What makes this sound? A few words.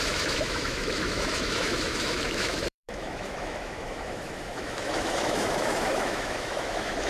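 rushing water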